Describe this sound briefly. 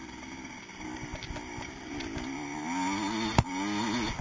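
Vintage motocross bike engine heard from a camera mounted on the bike, revving up in repeated rising sweeps and falling back again as it is ridden hard around a dirt track, with a few sharp knocks.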